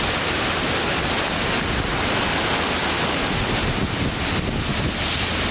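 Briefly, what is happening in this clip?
Ocean surf breaking and churning against rocks and a concrete seawall, a continuous rush of white water, with wind buffeting the microphone in a low rumble.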